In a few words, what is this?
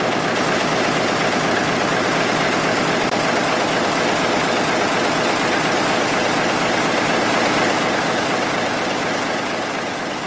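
engine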